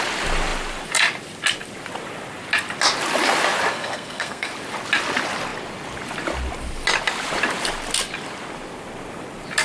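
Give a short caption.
Water washing and sloshing in slow swells, with many short sharp clicks and knocks scattered through.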